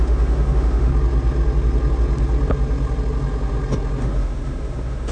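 Clams steaming in white wine in a covered frying pan on low heat: a steady low bubbling rumble, with one sharp click a little over two and a half seconds in and a smaller one near four seconds.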